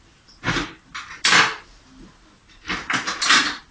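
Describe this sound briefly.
Wooden cart drawers sliding and knocking, with tools and parts clattering as they are packed into it, in a string of irregular knocks and rattles.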